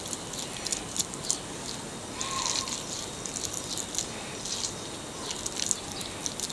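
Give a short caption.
Wet hands rolling raw minced chicken mixture into balls, with soft, irregular squishing and smacking sounds.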